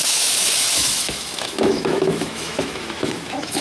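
Plastic wrapping inside a shoebox rustling as a hand presses on it, followed by several sharp taps and knocks of the box and wrapping being handled.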